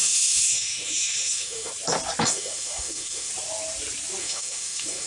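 Chopped raw bacon going into a hot skillet on a gas grill: a loud sizzle as it hits the pan, settling within a second into a steady, quieter sizzle. Two sharp clicks about two seconds in.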